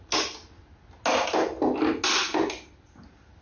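About half a dozen sharp mechanical clacks over three seconds, the loudest near the middle, as switches or breakers are flipped on to power up MidNite Classic solar charge controllers.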